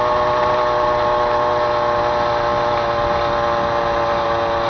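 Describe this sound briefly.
Small two-stroke Mobylette moped engine running steadily.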